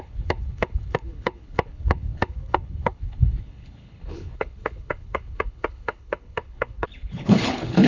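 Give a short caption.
A knife slicing bananas against a metal plate.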